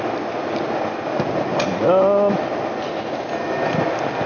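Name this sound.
background noise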